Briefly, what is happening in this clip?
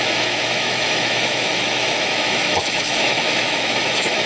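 Steady shortwave static hiss from a 1950 Philips BX200U valve radio's loudspeaker, between stations as the dial is tuned across the 50-metre band.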